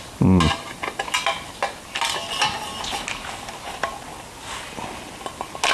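Screwdriver working at rusty screws on a steel headlight bucket: scattered light metal clicks and scrapes, with a quicker run of clicks near the end. The screws are rusted and reluctant to turn.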